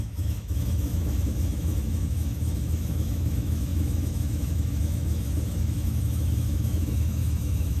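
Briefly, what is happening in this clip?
Swapped supercharged GM LT V8 in an OBS Chevrolet pickup starting: a short, quieter start.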